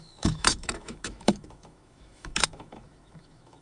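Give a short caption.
Metallic jangling and clicking of pliers and a spinner lure while a hook is worked out of a northern pike's mouth, with a few louder knocks and thumps scattered through.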